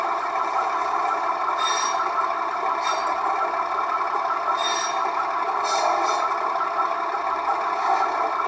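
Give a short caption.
Loudspeaker sound of a Gauge 1 model V 160 diesel locomotive's sound decoder: the diesel engine running at low speed.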